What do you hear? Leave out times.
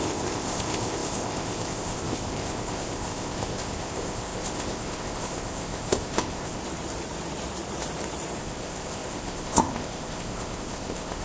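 Mushrooms frying in hot oil in a pan: a steady sizzling hiss with scattered sharp pops.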